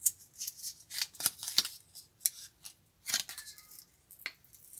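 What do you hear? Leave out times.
Fingers handling a small adhesive pad and picking at its paper backing to peel it off: scattered faint crackles and small clicks.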